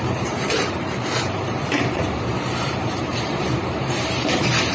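Four light clicks and knocks of kitchen containers and lids being handled, the loudest about three-quarters of a second and four and a half seconds in, over a faint steady hum.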